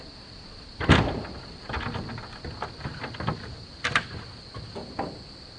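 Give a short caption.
Scattered knocks and scrapes of gazebo parts and a wooden step ladder being handled.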